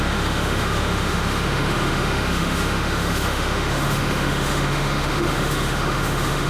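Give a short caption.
Vehicle engine idling: a steady low hum, with a few faint ticks over it.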